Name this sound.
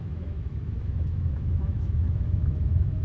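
jet engine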